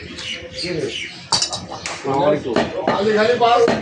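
Sharp knocks of a cleaver and knife on meat on a wooden chopping block: one about one and a half seconds in, then several in the last second and a half, with voices talking in the background.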